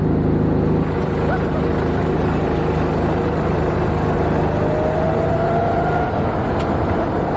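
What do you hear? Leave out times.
Go-kart's small petrol engine running steadily under way, heard from on board with a rush of wind noise over it.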